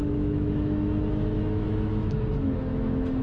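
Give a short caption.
Lexus IS200's straight-six engine pulling on a race-circuit lap, its pitch climbing slowly with a couple of small steps.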